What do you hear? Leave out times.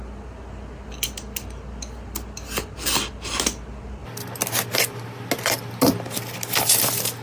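Handling a shrink-wrapped cardboard box: scattered taps and clicks of the box and plastic against a table.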